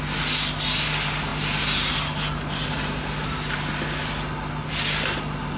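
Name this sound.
wallpaper smoother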